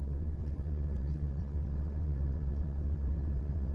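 Steady low rumble of background room noise with no speech, even throughout, with a faint thin steady tone above it.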